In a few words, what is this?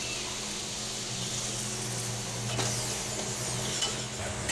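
frying food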